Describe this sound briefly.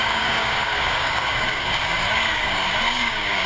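Suzuki Swift Sport rally car's four-cylinder engine pulling hard at full throttle, heard from the front bumper. Its pitch climbs steadily through the gears.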